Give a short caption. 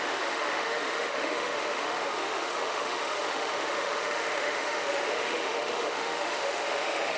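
Hydraulic RC model excavator running steadily as it digs.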